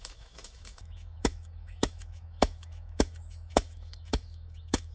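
Hand axe chopping into a thin piece of firewood held upright on a chopping block, cutting kindling: a run of about seven sharp, evenly spaced chops, a little under two a second, starting about one and a half seconds in.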